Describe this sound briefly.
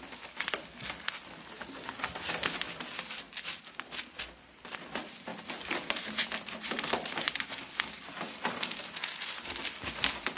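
Plastic bubble wrap being handled and pulled away: a continuous crinkling and rustling, full of small crackles.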